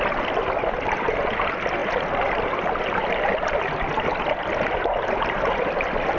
Torver Beck, Coniston, Cumbria - Torver Beck Footbridge
Sounds recorded as part of a sound walk using wireless headphones with Penny Bridge Academy.
Two Hydrophones in the beck under a wooden footbridge. It has been very dry so the beck is pretty low.
UK, 20 May 2019